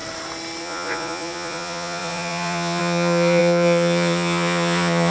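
Engine of a radio-controlled model P-51 running steadily in flight, a single buzzing tone that grows louder about one and a half seconds in as the plane comes closer, then holds while its pitch slides slowly down.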